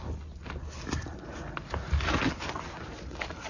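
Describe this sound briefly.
Light rustling and taps of a rubber door seal being pressed back into place along a Mercedes W124 door bottom by a gloved hand.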